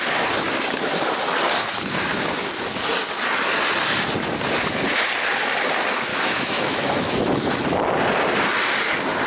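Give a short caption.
Snowboard sliding and scraping over rough, hard-packed snow while riding downhill, with wind buffeting the microphone. A loud, continuous rushing noise.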